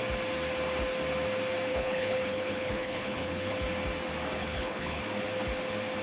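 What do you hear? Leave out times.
Vacuum cleaner running steadily, a constant whine over its rushing air noise.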